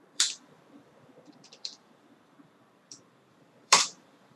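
Computer mouse and keyboard clicks: a sharp click about half a second in, a quick run of light clicks around a second and a half, a faint one near three seconds, and the loudest click just before the end.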